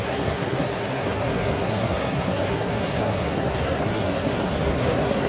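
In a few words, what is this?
river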